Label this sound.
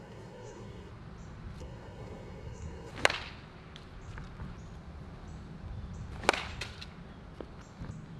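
baseball bat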